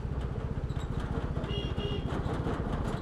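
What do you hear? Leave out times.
Royal Enfield Classic 350's single-cylinder engine ticking over at low revs with an even, rapid thump as the bike creeps forward.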